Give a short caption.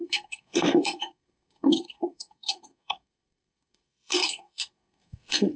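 Pliers clicking and scraping on the thin wire hangers of a wooden orchid basket: a scatter of short, sharp clicks and small rattles.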